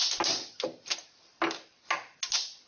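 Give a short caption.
Irregular sharp metal clicks and clacks, about twenty scattered through, from the speed-change levers on the headstock of a Soviet 1K62 lathe being shifted by hand.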